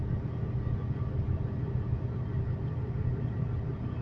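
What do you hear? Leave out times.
Large diesel haul truck engine idling steadily, heard from inside the cab, a constant low rumble with a steady hum.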